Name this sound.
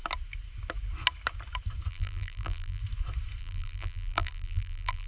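rain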